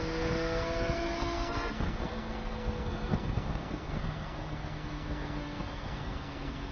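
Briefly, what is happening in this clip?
BMW E46 M3 race car's S54 3.2-litre straight-six, heard from inside the cockpit under racing load.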